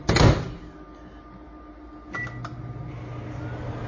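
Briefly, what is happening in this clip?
Microwave oven.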